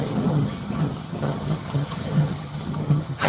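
Footsteps walking across the floor of an empty room, soft low thuds about twice a second, with a brief rustle near the end.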